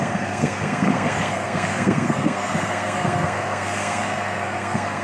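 Tractor engine running steadily under load as it pulls a drill, a constant drone with a held whine, with irregular low rumbles coming and going.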